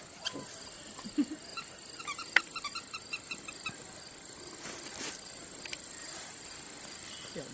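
German Shepherd puppies about seven weeks old playing with toys on grass: a few soft knocks and scuffles, then a quick run of short high squeaks, over a steady high hiss.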